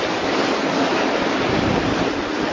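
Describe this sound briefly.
Small waves washing and breaking against jetty rocks, with wind buffeting the microphone.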